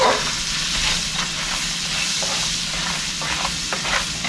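Sliced onions sizzling in grease and flour in a stainless steel frying pan, with a nylon spoon scraping and stirring them in short strokes.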